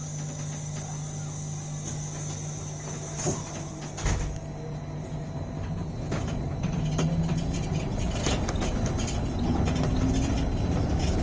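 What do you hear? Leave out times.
Electric city bus running.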